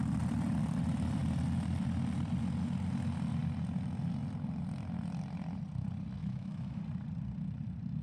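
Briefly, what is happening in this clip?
A pack of Briggs & Stratton LO206 single-cylinder four-stroke kart engines running together.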